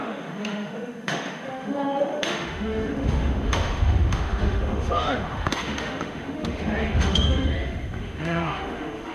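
Badminton play in a reverberant gym hall: sharp racket hits on shuttlecocks and shoe squeaks and footfalls on the wooden floor, from this court and the ones around it, over distant chatter. A low rumble runs through the middle.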